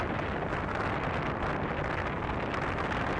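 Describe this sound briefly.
Steady, loud rushing of wind on the microphone, with no firework bang standing out.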